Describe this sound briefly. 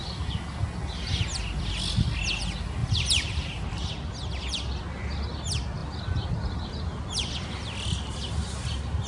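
A flock of alpine choughs calling: many short, high-pitched calls, overlapping and repeating without a break, over a low background rumble.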